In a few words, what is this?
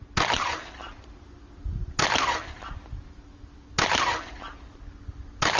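pistol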